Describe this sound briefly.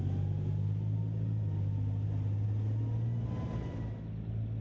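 Leopard 2 tank's V12 diesel engine running under load as the tank drives.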